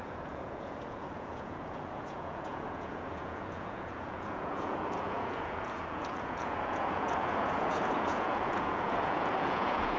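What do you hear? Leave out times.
A vehicle going by.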